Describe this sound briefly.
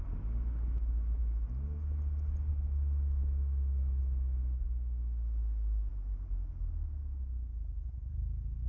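Exhaust of a VW Golf 7 GTI Clubsport's 2.0-litre turbocharged four-cylinder through a Friedrich Motorsport 76 mm cat-back system with front silencer, heard close to the tailpipes while driving.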